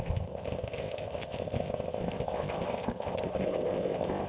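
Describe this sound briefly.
Muffled underwater sound from a submerged camera.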